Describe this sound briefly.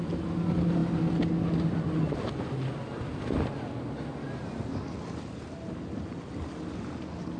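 Outboard-powered motorboats running at speed past the shore, engines droning over the rush of spray and chop, with wind buffeting the microphone.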